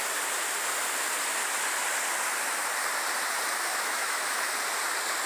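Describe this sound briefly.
A waterfall's white water rushes down sloping rock ledges, a steady, loud rush of water.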